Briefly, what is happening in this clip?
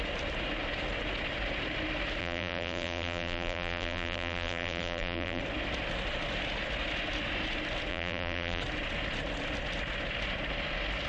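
A mountain bike rolling fast downhill on a packed snow and ice road: wind rushing over the microphone and tyres on the snow, a loud, steady noise.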